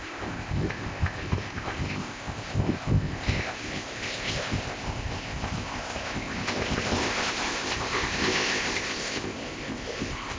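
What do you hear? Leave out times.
Water rushing and slapping along the hulls of a Windrider 17 trimaran sailing fast through choppy water, with wind buffeting the microphone. A few louder surges of hiss come and go.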